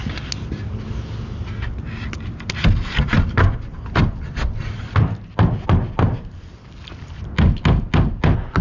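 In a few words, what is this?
hammer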